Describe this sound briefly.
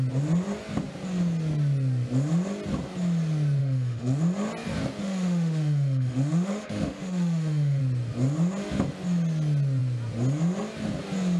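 SEAT Leon Cupra R's engine being revved over and over with the car standing still.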